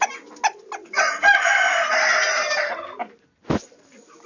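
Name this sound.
rooster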